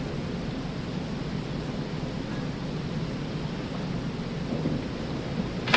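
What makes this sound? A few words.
room tone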